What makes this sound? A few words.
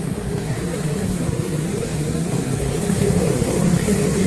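vehicle engine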